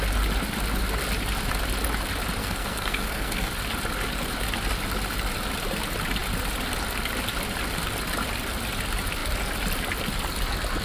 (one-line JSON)
{"title": "cologne, breite strasse, dumont brunnen", "date": "2008-08-02 14:24:00", "description": "das laute plätschern des dumont brunnens, nachmittags in windiger wettersituation\nsoundmap nrw: social ambiences/ listen to the people - in & outdoor nearfield recordings", "latitude": "50.94", "longitude": "6.95", "altitude": "52", "timezone": "Europe/Berlin"}